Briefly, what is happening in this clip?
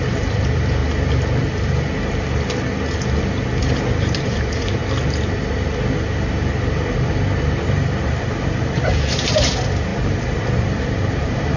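Soy-milk broth with bean sprouts and meatballs bubbling at a simmer in a frying pan, over a steady low rumble.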